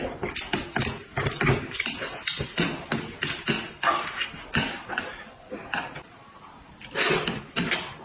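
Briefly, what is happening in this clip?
Close-up eating sounds of corn noodles being chewed: quick, irregular wet clicks and smacks of the mouth.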